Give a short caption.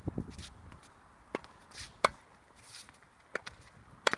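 Tennis balls struck by a racket and bouncing on a hard court: a string of sharp impacts.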